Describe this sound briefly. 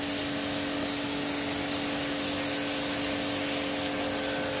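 Steady hum of a running machine motor at one constant pitch, with an even hiss over it.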